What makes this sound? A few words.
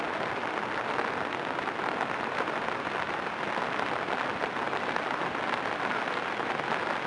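rain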